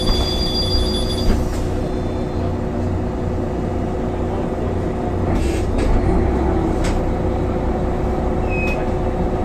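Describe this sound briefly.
Solaris Urbino 15 city bus engine running steadily.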